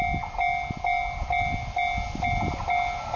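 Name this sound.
level crossing bell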